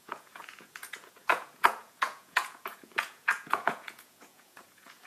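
Blue slime with small dice mixed in being poked and squeezed by hand, giving a quick irregular run of sharp little pops and clicks, about three a second, thinning out near the end.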